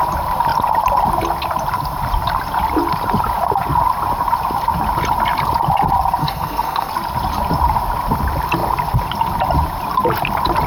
Ventė Cape, Lithuania, underwater
Hydrophone recording from the pier